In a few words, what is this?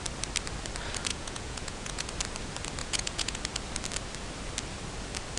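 computer mouse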